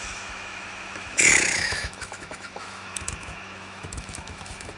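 Computer keyboard typing: light, irregular key clicks from about two seconds in, after a short burst of hiss.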